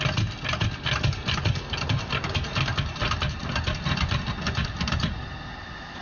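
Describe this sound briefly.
A floor jack is being worked against a pry bar to lever a car's subframe down, with quick, irregular metal clicks and clatters.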